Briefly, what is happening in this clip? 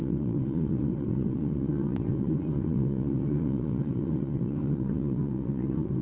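Steady cabin noise inside a Boeing 737-800 airliner during its descent: the CFM56 engines and the airflow over the fuselage make a constant low rumble that holds an even level throughout.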